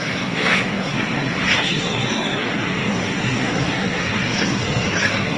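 Outdoor street ambience: a steady background hiss with faint, scattered bird chirps. A low steady hum comes in near the end.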